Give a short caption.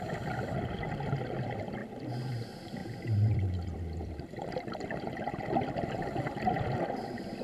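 Underwater sound of a scuba dive.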